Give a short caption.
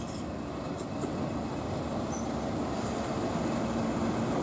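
A train moving through a station: a diesel locomotive's engine running and passenger coaches rolling past, with wheel squeal.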